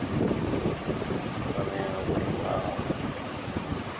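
Wind gusting on the microphone with irregular, rumbling buffets, with ocean surf washing behind it.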